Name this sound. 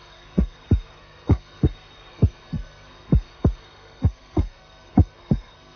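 thumps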